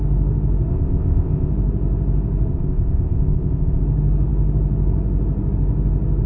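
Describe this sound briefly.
V8 engine idling steadily with a deep, even rumble, heard from inside the car's cabin.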